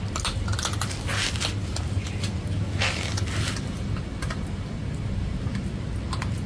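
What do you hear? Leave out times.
A puppy chewing duck bone: irregular sharp clicks and crunches of teeth on bone.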